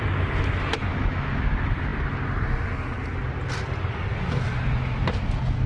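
Steady low rumble of nearby highway traffic. A few light knocks and clicks sound as someone climbs aluminium RV entry steps.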